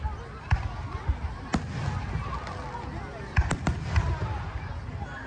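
Aerial firework shells bursting in a string of sharp bangs at irregular intervals, about ten in all, with a quick run of four about three seconds in. A crowd talks underneath.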